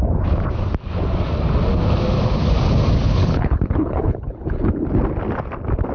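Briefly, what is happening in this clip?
Breaking ocean wave and whitewater rushing and splashing around a bodyboarder, with wind buffeting the microphone.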